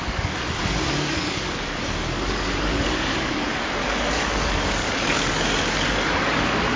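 Cars pulling away and driving over a level crossing just after the barriers lift: steady engine and tyre noise that grows louder as the traffic comes closer.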